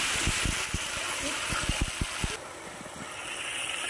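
Wet spice paste sizzling in hot oil in a karai, with a fast, irregular run of sharp low pops. The sizzle drops abruptly about two and a half seconds in, then builds up again.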